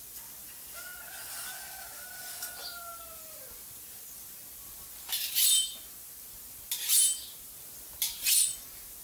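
A rooster crows once, faintly, a long call that drops in pitch at its end. Then come four short, loud scraping strokes about a second and a half apart, from a machete blade being worked.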